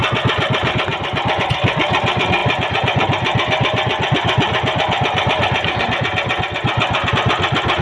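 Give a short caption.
Small engine of an outrigger fishing boat running steadily, a fast, even chugging with no change in speed.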